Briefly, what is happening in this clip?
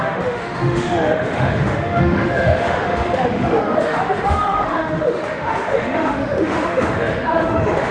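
A basketball bouncing on the hardwood floor of a gymnasium during play, with players' and spectators' voices echoing through the hall.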